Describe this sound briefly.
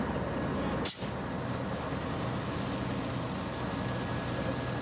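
Fire apparatus engines and pump running with a steady low hum.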